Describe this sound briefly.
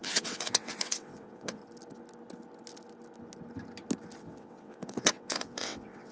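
Small plastic and metal parts of an Athearn Blue Box model locomotive truck being unscrewed and pulled apart by hand with a small screwdriver.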